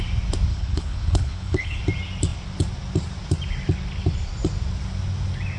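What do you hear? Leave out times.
A metal tent stake being hammered into the ground.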